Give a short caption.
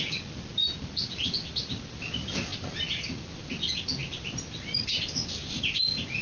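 European goldfinch singing: rapid high twittering throughout.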